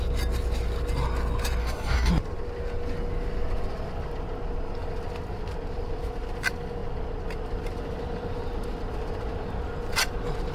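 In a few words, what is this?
roofing torch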